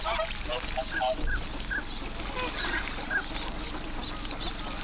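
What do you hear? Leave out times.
A flock of whooper swans calling with many short honks and bugles, overlapping and scattered throughout, with ducks quacking among them.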